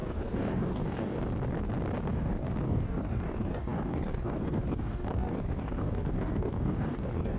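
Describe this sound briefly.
Loud, steady wind noise on the microphone of a camera mounted low on a motorcycle at road speed, mixed with the bike's running and road noise.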